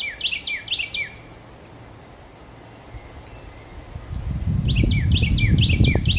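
A songbird sings the same short phrase twice, each a quick run of about five repeated rising-then-falling whistled notes, near the start and again about four and a half seconds in. A low rumble swells up with the second phrase and is the loudest sound.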